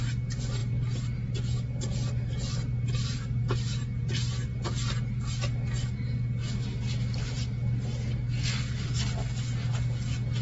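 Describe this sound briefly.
Flat paintbrush stroking thick paint across a plaque: a run of short scratchy brushing strokes, back and forth, over a steady low hum.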